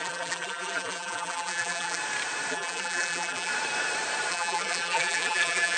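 Stock electric motor and geared drivetrain of an Axial SCX6 1/6-scale RC rock crawler whining as the truck crawls over rocky ground, with a steady hiss underneath. The whine grows louder near the end and cuts off suddenly just before the end.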